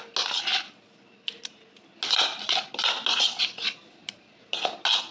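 A utensil scraping and clinking against bowls as thick yogurt-spice masala is scooped onto raw chicken pieces, in three short bursts with single sharp clicks between them.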